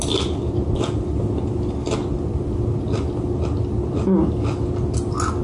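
Close-miked chewing of a mouthful of food with the mouth closed: soft, scattered mouth clicks, with a short hummed "mm" about four seconds in.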